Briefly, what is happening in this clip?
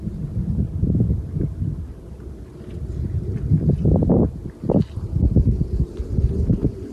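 Footsteps and the low, uneven rumble of a handheld camera being carried while walking, with scattered knocks and brief rustles.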